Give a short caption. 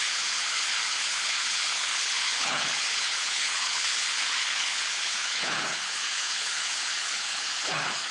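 4-8-2 steam locomotive hissing steam steadily.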